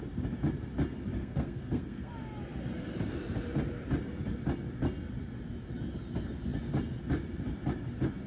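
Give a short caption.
Class 390 Pendolino electric train running along the platform: a steady rumble of wheels on rail with regular, repeating clicks as the bogies cross the rail joints.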